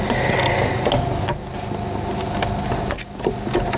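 Plastic LEGO pieces being handled, giving a string of separate light clicks and knocks, about six in four seconds.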